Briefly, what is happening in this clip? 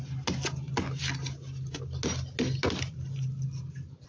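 Machete chopping into the soft heart of a coconut palm: dozens of quick, sharp cutting strikes at an uneven pace, with a steady low hum underneath.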